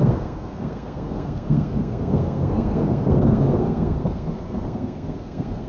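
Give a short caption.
Thunder breaks in suddenly and rolls as a long, low rumble over steady rain.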